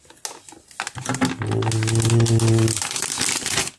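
Metallic anti-static bag crinkling and crackling as it is torn open and a graphics card is pulled out of it. Midway, a man's voice holds a long hum for about a second and a half.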